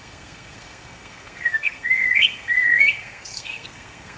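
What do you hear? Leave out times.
A blackbird singing two phrases of quick, varied warbled and whistled notes.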